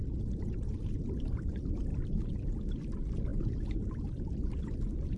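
Air bubbles rising underwater: fine fizzing and crackling bubbles over a deep, steady low rumble.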